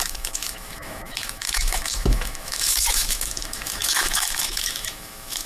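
A 2021 Topps Holiday baseball card pack's foil wrapper being torn open and crinkled by hand, in several crackling bursts, with a soft low bump about two seconds in.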